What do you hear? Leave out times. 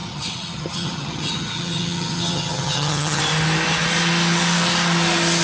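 Case IH pro-stock pulling tractor's diesel engine pulling flat out under heavy load as it drags the weight-transfer sled.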